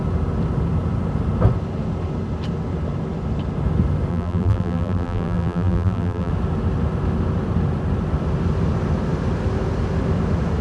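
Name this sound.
background noise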